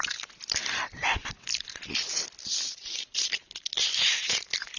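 Wet mouth sounds right against an ear-shaped binaural microphone: a dense, irregular run of lip smacks and clicks, with a couple of breathy hisses.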